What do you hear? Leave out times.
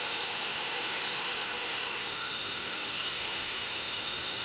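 Band saw running and cutting a thick block of wood along a curve, steady throughout, with a few brief falling sweeps in pitch.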